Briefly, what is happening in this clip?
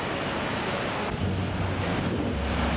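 Heavy surf breaking on a rocky shore in a strong wind, with gusts buffeting the microphone in uneven low rumbles.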